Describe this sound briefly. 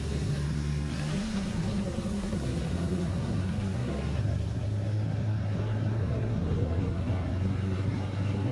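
Supercar engines running at low speed as cars pull through the street one after another.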